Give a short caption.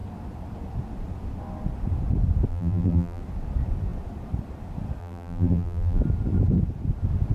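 Wind buffeting an outdoor camera microphone as a low rumble.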